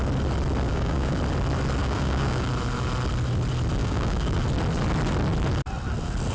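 A steady, low motor hum over a hiss, breaking off for an instant about five and a half seconds in.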